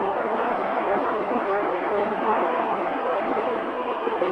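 Torrent of spring floodwater rushing down a rocky channel into a crater: a steady, unbroken rush of white water.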